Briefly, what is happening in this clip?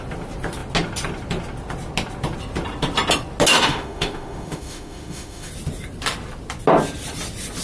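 Wooden rolling pin rolling out baklava dough sheets on a floured wooden table: soft rubbing broken by wooden knocks.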